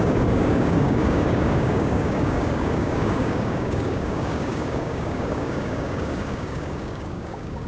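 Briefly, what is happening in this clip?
Sea surf: waves breaking and washing in as a continuous noisy rush.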